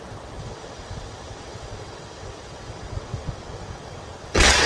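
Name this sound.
gunshot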